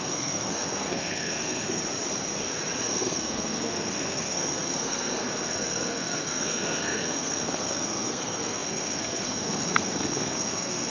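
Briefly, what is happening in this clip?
Steady, high-pitched insect chorus of forest crickets or cicadas.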